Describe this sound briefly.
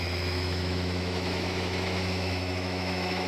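Festool Rotex random orbit sander running steadily under load, sanding a wood block with 120-grit paper after being started on the work.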